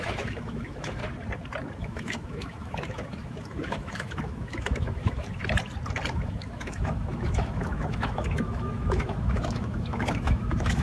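Water lapping and slapping in small, irregular splashes against a boat's hull, with wind rumbling on the microphone.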